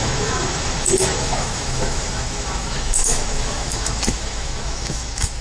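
Computer mouse clicking several times over a faint steady hum, with two quick pairs of clicks followed by single clicks spaced about half a second to a second apart.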